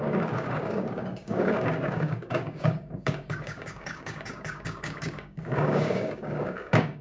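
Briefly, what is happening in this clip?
Plastic toy trains handled and moved about on a wooden tabletop: many sharp clicks and knocks, with stretches of scraping and rattling as they are pushed along.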